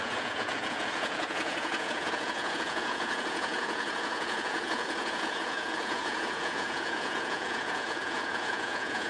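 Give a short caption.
Soviet T-55 tank's V12 diesel engine idling steadily just after a cold start.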